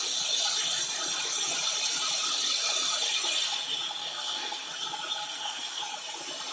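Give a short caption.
Hot air rework station blowing a steady hiss of hot air onto a circuit board, preheating it for soldering.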